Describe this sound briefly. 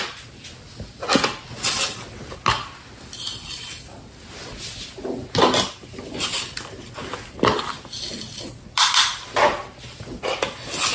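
Glitter and sequins shaken from plastic tubs into a glass baking dish, with irregular clicks and taps of the plastic containers being handled and opened.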